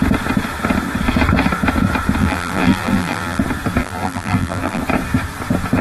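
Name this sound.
knocking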